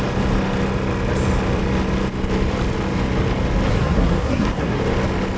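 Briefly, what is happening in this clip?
Motorboat engine running at a steady speed with the boat under way, over rushing water and wind.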